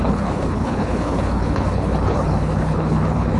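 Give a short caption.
RV campervan driving on a highway: steady engine and road rumble.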